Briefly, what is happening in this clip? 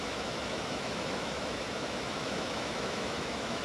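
Water pouring over a wide, low dam into a rocky river, a steady, even rush that never changes.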